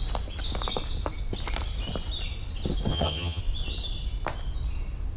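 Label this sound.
songbird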